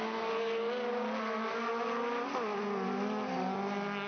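Several autocross race cars, VW Beetles among them, running hard through a corner with their engines revving. Their engine notes overlap, and one drops in pitch about halfway through as a driver lifts or shifts.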